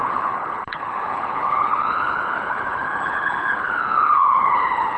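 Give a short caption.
Emergency-vehicle siren in a slow wail.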